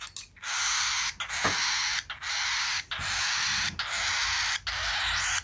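Baby cockatiel's food-begging call, a harsh raspy hiss. After a few short rasps it settles, about half a second in, into long loud strokes broken by brief pauses a little under once a second.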